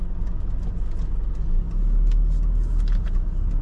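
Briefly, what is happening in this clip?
Car cabin noise while driving slowly: a steady low rumble from the engine and tyres, with faint scattered ticks.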